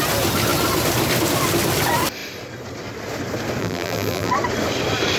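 Water splashing and churning under a pedal boat as it is pedalled. About two seconds in this cuts off abruptly to a quieter open-water ambience with faint bird calls.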